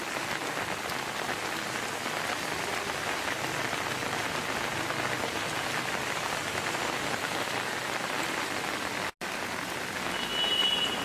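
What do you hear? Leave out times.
Steady heavy rain pattering on wet paved ground.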